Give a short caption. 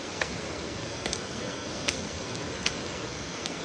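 Knife cutting into a stick of wood.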